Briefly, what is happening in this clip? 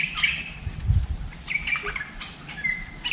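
Bird calling from the riverside forest.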